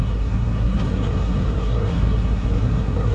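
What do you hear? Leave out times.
Link-Belt 210 excavator's diesel engine running as the machine tracks and swings, with a steady whine and a few sharp knocks.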